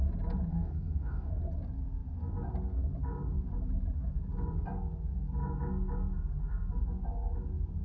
Vyžuonos, Lithuania, study of high voltage pole
contact microphones on high voltage pole's support wire and earthing wire. day is quite windy so there are a lot of sounds.
1 November 2019, 15:15